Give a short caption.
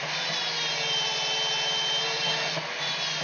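Electric drill with a sanding attachment grinding on a rusty metal battery tray: a continuous abrasive scrubbing over the motor's whine.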